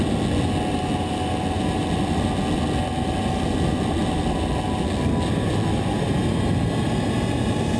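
Motorcycle riding at steady speed, heard from a camera on its fairing: a steady rush of wind over the microphone with the engine running underneath.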